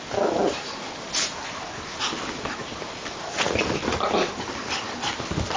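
A Pomeranian making short, irregular vocal sounds, a few about half a second in and more around three and a half to four and a half seconds in. Bedding and a towel rustle as the dog scrambles about on a bed after her bath.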